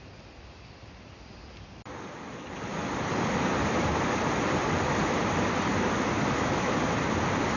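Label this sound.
water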